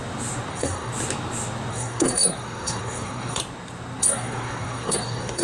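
Irregular sharp metallic clicks and clinks, a few with a brief high ring, as stubborn bent valves are worked loose and pulled out of their guides in a cylinder head. The loudest clinks come about two seconds in and again near the end.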